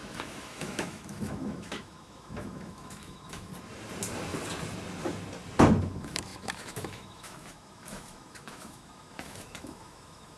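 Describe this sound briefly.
Handling and movement noises: scattered knocks, clicks and rustling.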